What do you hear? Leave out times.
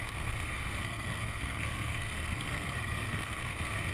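Nissan 370Z's 3.7-litre V6 running at speed on a soaked track, heard from a camera mounted outside the car, mixed with the hiss of tyre spray and wind on the microphone.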